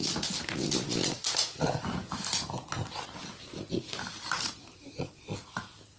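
A dog growling low for about two seconds, then shorter grumbles mixed with clicks and squeaks of teeth gnawing a rubber chew toy, fading out near the end.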